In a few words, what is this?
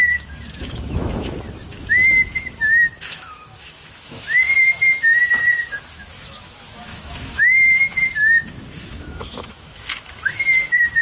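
whistle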